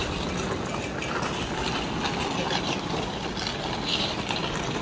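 Steady hubbub of a busy railway station concourse: a low rumble with footsteps and the wheels of rolling suitcases on the tiled floor.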